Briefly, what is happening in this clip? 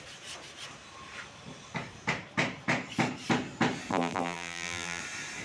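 Hammering.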